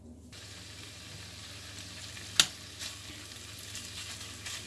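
Diced chicken breast sizzling in hot oil in a nonstick pan while being stirred with a wooden spoon. The sizzle starts abruptly under half a second in and holds steady, with one sharp knock about halfway through.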